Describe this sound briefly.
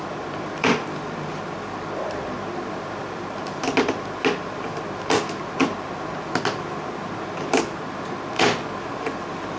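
Irregular sharp clicks and taps of crayons and pencils handled against a plastic art-set case, about twenty in all.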